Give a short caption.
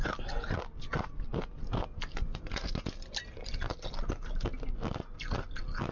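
Thin, clear sheets of ice crunched, snapped and chewed close to a clip-on microphone: a dense, rapid run of sharp crackles and cracks that keeps going throughout.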